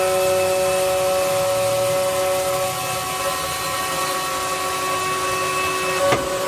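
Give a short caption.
Spindle motor of a stone CNC sink cut-out machine running steadily while cutting a sink hole in a stone countertop, a whine of several steady tones over a noisy hiss.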